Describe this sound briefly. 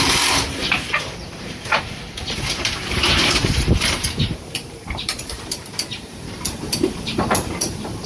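Plastic clicks and knocks from handling a solar panel's junction box and its broken connector latches.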